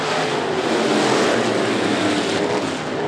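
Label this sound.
race car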